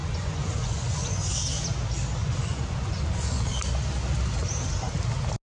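Outdoor ambience: a steady low wind rumble on the microphone with scattered faint high chirps, broken by a brief dropout to silence near the end.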